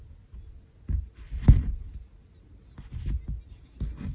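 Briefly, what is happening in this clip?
Needle and embroidery floss being pulled through evenweave cross-stitch fabric: a series of soft, irregular scratchy rustles with light ticks.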